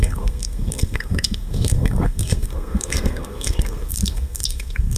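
Close-miked wet mouth sounds for ASMR spit painting: many quick, irregular wet clicks and lip smacks made right at the microphone.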